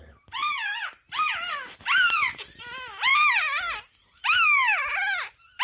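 A one-week-old Russian Toy puppy crying in a series of about seven high-pitched squealing cries, each wavering up and down and lasting under a second. It is the hungry crying of a newborn puppy wanting to nurse.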